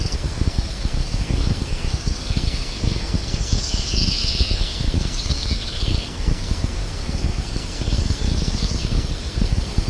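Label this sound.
bird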